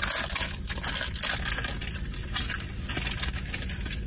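Plastic snack wrapper crinkling and tearing as it is opened by hand, a dense run of crackles in the first second and a half, then sparser rustles.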